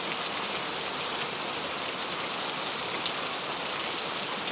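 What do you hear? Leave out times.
Steady rain falling: a continuous, even hiss with a fine patter of drops, unchanging throughout.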